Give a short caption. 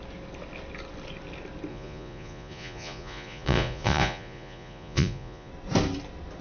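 Stainless steel colander of drained spinach knocking against a steel sink as it is handled.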